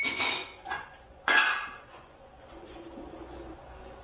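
Hard scraping and clinking of a tool against a tin of polyester body filler (massa plástica) and a ceramic tile, as a portion of filler is scooped out for mixing: a cluster of scrapes in the first second, one more about one and a half seconds in, then quieter.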